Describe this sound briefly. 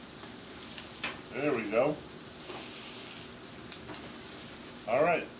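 Food sizzling steadily on a hot flat-top griddle, with irregular sharp taps and scrapes from a metal spatula edge chopping onions against the steel plate.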